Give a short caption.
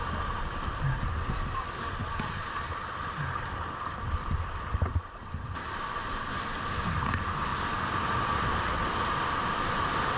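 Whitewater rushing and churning around a kayak surfing a standing river wave.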